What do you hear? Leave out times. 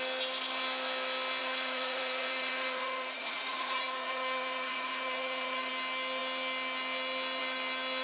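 CNC milling machine's end mill cutting into an aluminium block: a steady, many-toned whine from the spindle with a harsh cutting noise over it.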